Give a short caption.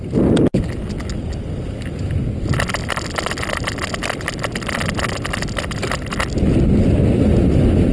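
Wind buffeting the microphone of a camera on a bicycle descending a steep road, over road rumble.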